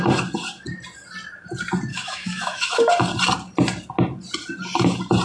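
Spatula stirring thick rice-flour batter in a ceramic bowl: irregular soft scrapes and clicks against the bowl, several strokes a second.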